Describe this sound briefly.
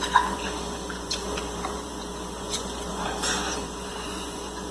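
A person eating with a metal fork: soft chewing and a few light clicks of the fork on the plate, over a steady electrical hum.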